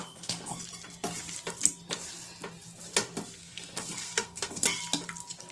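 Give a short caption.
Hand mixing raw rawas fish pieces into wet spice paste in a stainless steel bowl: many irregular clinks and taps of fingers and fish against the steel.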